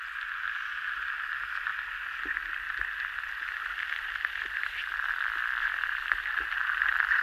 River Sventoji - underwater listening with hydrophone.